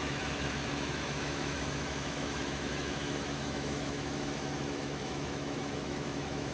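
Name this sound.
rain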